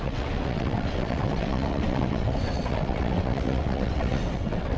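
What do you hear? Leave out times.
Passenger train running at speed, heard from on board: a steady rumble and rush with wheels clicking over rail joints.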